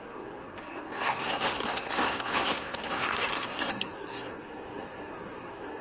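A plastic packet crinkling and rustling as it is handled, with a few sharp clicks, for about three seconds starting about half a second in; then only faint room tone.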